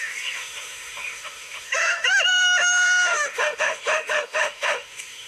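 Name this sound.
rooster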